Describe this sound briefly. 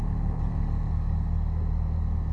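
A 52cc two-stroke trimmer-engine outboard pushes a kayak along at speed with a loud, steady run and a strong high-pitched edge.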